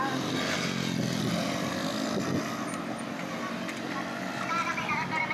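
Street noise heard while riding along a road, with motor traffic passing and people's voices nearby.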